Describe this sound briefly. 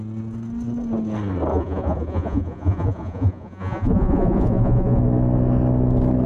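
Motorcycle engine running on a mountain road.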